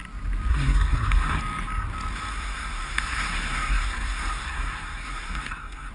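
Wind rushing over the microphone of a paraglider in flight, a low rumble. Behind it a variometer beeps quickly and evenly at a steady pitch, the tone that signals the glider is climbing.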